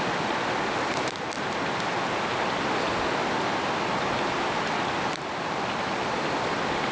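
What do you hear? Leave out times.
Steady rushing outdoor noise.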